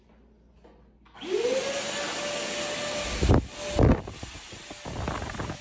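WAP GTW 10 wet/dry vacuum cleaner switching on about a second in: its motor whine rises quickly to a steady high pitch over a loud rush of air. About two seconds later two loud thumps of air hit the microphone as the hose nozzle is pointed at it, and the motor then runs on more quietly.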